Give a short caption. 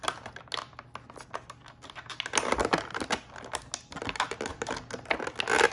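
Stiff clear plastic toy packaging crinkling and crackling as it is handled and pulled apart, in uneven spells of sharp crackles.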